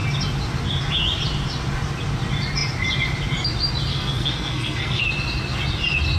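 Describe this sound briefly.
Small songbirds chirping and trilling continuously, played from a bird-feeder video through a television's speaker, over a steady low hum.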